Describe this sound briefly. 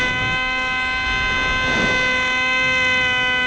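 Onboard sound of a foam RC F-22 jet's electric motor and propeller: a steady, loud whine whose pitch dips and wavers with the throttle, over wind rush on the airframe.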